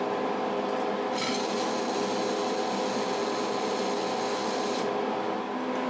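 Distilled water streaming from a bottle-top volumetric dispenser into a glass test tube of ground wheat, a steady hiss that starts suddenly about one and a half seconds in and stops about a second before the end, over a steady room hum.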